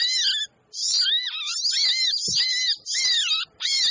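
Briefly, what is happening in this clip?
Sunbird lure recording: a busy, noisy stream of rapid, high-pitched chirps and twittering trills from sunbirds, broken by a few short lulls.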